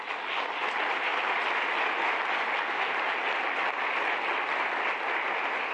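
Audience applauding steadily, a dense even clapping that cuts off abruptly near the end.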